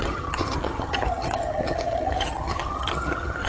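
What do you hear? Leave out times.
Biting and crunching into the brittle blue shell of a white chocolate ice cream bar, with many short crisp cracks and chewing. A quieter wailing tone rises and falls slowly behind it.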